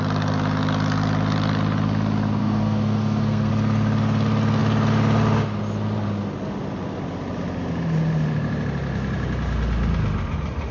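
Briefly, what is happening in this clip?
Big V6 Toroflow DH478 diesel of a 1972 GMC Napco K5500 pulling hard through the gears of its six-speed Allison automatic.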